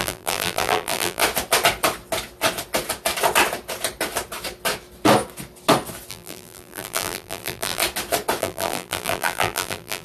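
A deck of cards being shuffled in the hands: a rapid, uneven run of soft card clicks and flicks, with two louder snaps a little past halfway.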